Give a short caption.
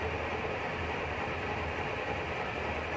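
Leyland National single-decker bus's diesel engine running steadily just after a cold start, smoking heavily.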